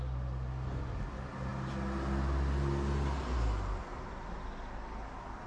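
A car engine running as it passes along the street, rising to its loudest about two to three seconds in and then falling away. A single short click comes near the end.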